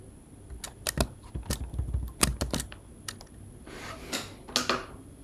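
Light computer keyboard and mouse clicks, scattered and irregular through the first few seconds, from selecting and copying text. Two soft rustling sounds follow near the end.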